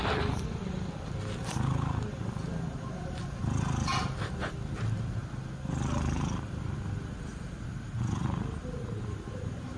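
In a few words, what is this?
cat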